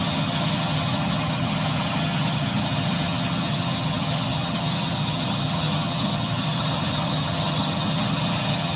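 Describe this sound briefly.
Case IH 5088 combine harvester running steadily under load while harvesting barley.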